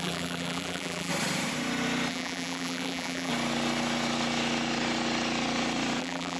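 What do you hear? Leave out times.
Norwood LumberMate portable bandsaw mill at work: its gas engine running at high throttle while the band blade saws lengthwise through a poplar log.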